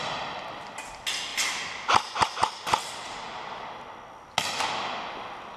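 Airsoft guns firing in a reverberant building: single sharp cracks, then a fast string of four shots about one and a half seconds in, and another crack near the end. Each crack leaves a long echoing tail.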